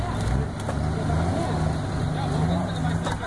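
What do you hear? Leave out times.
Four-wheel-drive engines revving under heavy load while a mud-stuck Jeep is pulled out on a tow strap. The revs rise and fall in surges.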